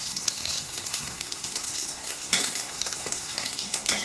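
Thai omelette of beaten egg and raw chopped pork frying in a scorching-hot wok with 2 to 3 tablespoons of oil: a steady, crackling sizzle. This much oil makes the omelette puff up fluffy.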